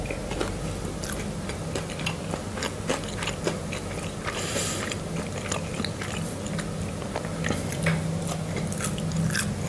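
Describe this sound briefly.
Close-miked chewing of crunchy spiral potato chips: a scatter of small, faint crunches and mouth clicks, over a steady low hum.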